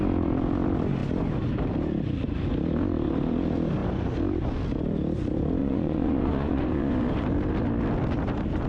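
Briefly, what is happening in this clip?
2022 GasGas EX250F's 250cc four-stroke single-cylinder engine running hard under way on rough dirt trail, its note wavering with the throttle. Wind buffets the microphone, and knocks from the bike over bumps and rocks come through.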